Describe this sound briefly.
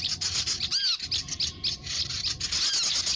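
Bird-lure recording of many small songbirds calling at once.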